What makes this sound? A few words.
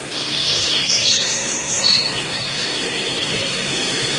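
ambience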